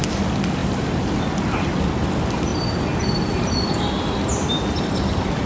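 Steady low outdoor background noise by a shallow creek, with a few faint, short, high-pitched bird chirps near the middle.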